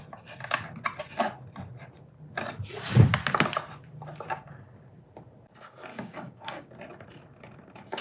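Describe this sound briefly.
Workshop handling sounds: scattered knocks, clicks and scrapes of parts and tools being handled.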